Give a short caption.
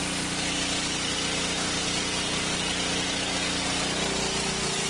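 Ferrex petrol high-pressure washer running steadily: an even engine drone with an unchanging pitch under the hiss of the water jet spraying on paving tiles.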